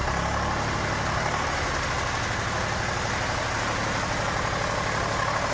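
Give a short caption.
Eicher three-cylinder diesel generator engine, just started with the key, running steadily while driving its alternator. The low engine note shifts slightly a few times.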